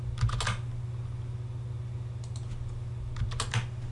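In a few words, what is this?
computer keyboard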